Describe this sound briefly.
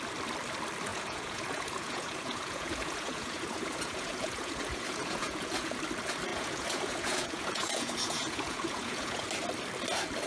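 Mountain stream flowing steadily.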